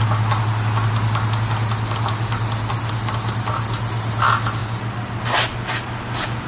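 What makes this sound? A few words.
insects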